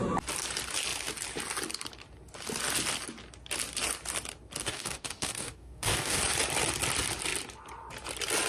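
Paper burger wrapper crinkling and rustling in bursts as it is unwrapped by hand.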